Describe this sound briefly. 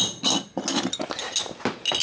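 Metal brackets being handled, clinking and knocking against each other several times, some strikes leaving a bright metallic ring.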